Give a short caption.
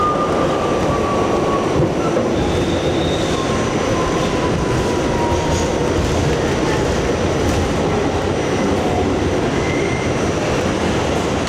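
R68 subway car running loud through a tunnel, heard from inside the car, with a falling whine and brief wheel squeals as it slows into a station.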